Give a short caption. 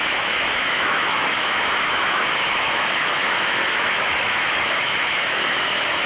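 Trail motorcycle running along a dirt track, its engine and the wind on the onboard microphone blending into a loud, steady rushing noise.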